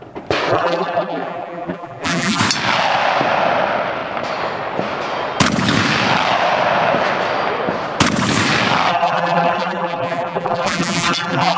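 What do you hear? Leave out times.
Gunshots at steel targets.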